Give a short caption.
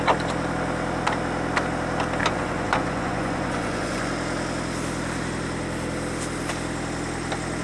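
Sterling truck's diesel engine idling steadily.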